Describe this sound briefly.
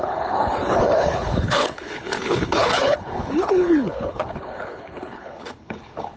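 Skateboard wheels rolling through a concrete bowl, broken by several sharp clacks of the board and trucks hitting and grinding on the coping.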